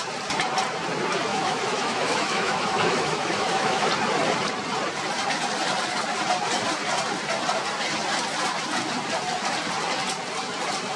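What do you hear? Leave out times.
Steady heavy rain and hail falling, a dense patter of fine ticks over a constant hiss, with a faint steady tone underneath.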